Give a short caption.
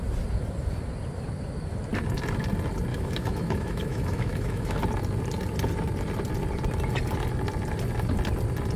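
Water pouring and trickling.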